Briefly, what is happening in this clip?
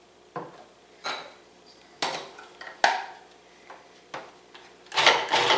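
A few knocks and clatters as the food processor's feed-tube pusher is handled.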